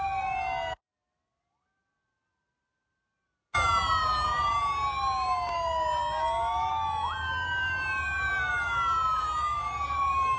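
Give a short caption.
Several police escort sirens wailing together.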